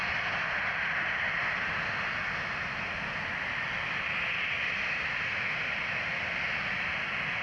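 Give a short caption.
Jet engines of a twin-engine widebody airliner running in a steady roar as it rolls down the runway after landing.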